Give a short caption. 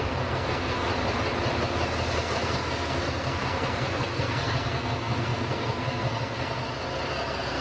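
LDH diesel-hydraulic shunting locomotive sounding a single-tone horn.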